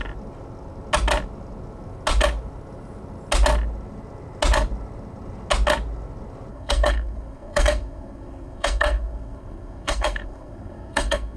Sound effects > Objects / House appliances
MECHClik-Blue Snowball Microphone, CU Button, Rectangular, Press Nicholas Judy TDC
A rectangular button being pressed.
Blue-Snowball, button, Blue-brand, rectangular, press, foley